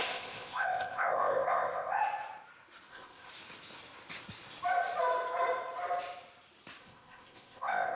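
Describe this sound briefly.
Dogs barking and yelping in several short bouts, with a steady hiss between the bouts.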